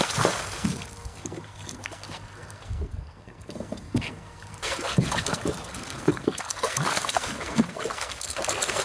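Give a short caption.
A hooked fish thrashing and splashing at the surface of choppy water close to a boat, in two long bouts of splashing.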